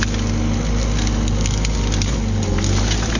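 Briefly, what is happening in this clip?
Branches cracking and snapping as the tree clamp on a Knikmops KM 180 TE mini loader grips and lifts a tangle of brush, over the loader's engine running steadily under hydraulic load.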